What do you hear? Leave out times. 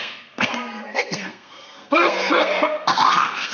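A man coughing, grunting and groaning with strain, with a few sharp clicks in between.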